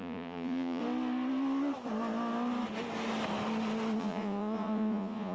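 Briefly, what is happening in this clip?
Talbot Samba rally car's engine running hard at high revs, its note held fairly level, with several brief drops in pitch and loudness as it changes gear.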